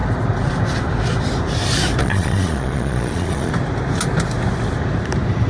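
Steady low rumble of a car's engine and road noise heard from inside the cabin, with a few light clicks and a sharp click about four seconds in.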